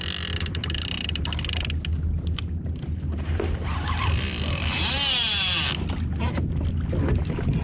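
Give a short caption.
Sea water sloshing and slapping against a plastic kayak hull, with wind rumbling on the microphone and the mechanical whirr and clicking of a conventional fishing reel being cranked against a hooked fish.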